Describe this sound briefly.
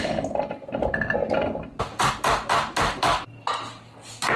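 Kitchen clatter of a meal being plated: a ceramic plate and cutlery clinking and scraping.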